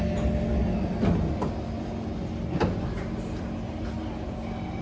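Train doors and platform screen doors of a Kawasaki C151 train sliding open at a station stop: a knock about a second in and a sharp clack near three seconds, over the steady hum of the stopped train.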